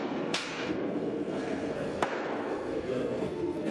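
A pitched baseball smacking into a catcher's mitt about half a second in, then another sharp pop of a ball into a glove a little after two seconds, over steady indoor facility noise.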